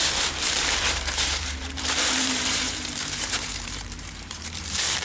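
Plastic shipping-mailer bag rustling and crinkling as it is handled and opened, with a clear plastic inner bag pulled out; one sharper, louder crinkle about five seconds in.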